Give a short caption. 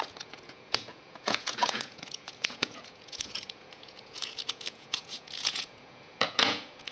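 Hands handling 2015 Donruss Soccer trading cards and their crinkly card-pack wrapper: irregular rustles, crinkles and short scrapes in bursts.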